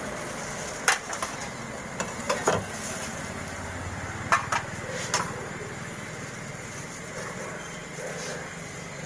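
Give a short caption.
Cleaver chopping roast duck on a thick wooden chopping block.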